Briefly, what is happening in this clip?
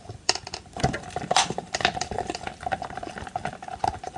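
Plastic stir stick stirring thick glitter glue and gold pigment powder in a plastic cup, with quick irregular clicking and scraping against the cup's sides.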